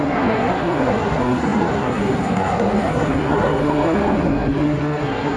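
MBB Bo 105 helicopter flying overhead, its twin turboshaft engines and rotors giving a loud, steady drone with a low hum held through it.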